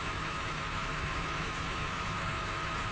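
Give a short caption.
A steady electrical hum with a constant high hiss over it, unchanging throughout, with no other sound standing out.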